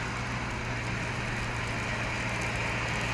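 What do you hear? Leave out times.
Electric kindling-making machine running.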